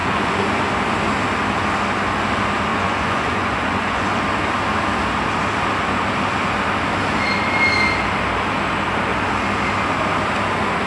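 Diesel engine running steadily, a constant mechanical drone with a low hum. A short high whistle-like tone sounds briefly about two-thirds of the way through.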